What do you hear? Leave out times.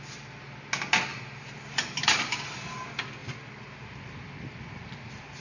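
Aluminium baking pan knocking and scraping onto a wire oven rack as it is pushed in.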